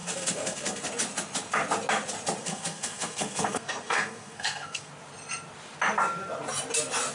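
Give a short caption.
Cleaver mincing seasoning on a thick wooden chopping block.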